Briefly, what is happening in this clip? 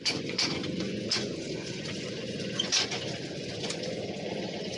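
Sharp clicks and taps of fingers and a small steel bowl against a metal plate as rice and fish curry are mixed by hand. A steady low hum runs underneath.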